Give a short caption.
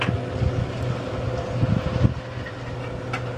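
Self-propelled grape harvester's engine running steadily in the distance as it works along a vineyard row: a constant low hum with a fainter steady tone above it. A few faint ticks come through now and then.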